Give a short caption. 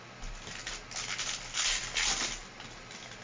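A cardboard trading-card hobby box being handled and opened.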